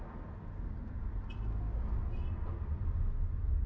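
Steady low road and engine rumble of a moving passenger van, heard from inside its cabin.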